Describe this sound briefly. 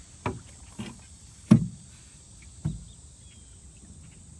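Four hollow knocks on a small aluminium boat.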